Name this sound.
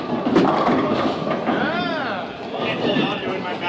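bowling ball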